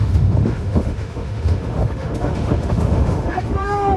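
Open safari jeep driving fast on a dirt track, heard through a phone's microphone: a steady low engine and road rumble with wind buffeting the mic. Excited human voices cry out near the end.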